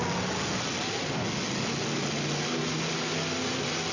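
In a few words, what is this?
siren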